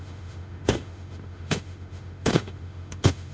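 Yellow plastic snow shovel chopping and scraping into packed snow, four sharp strikes a little under a second apart.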